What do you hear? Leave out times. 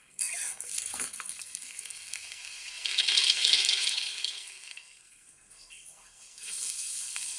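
Water running in a stainless steel kitchen sink in several spells as sliced ingredients are rinsed in plastic bowls, with a few sharp knocks.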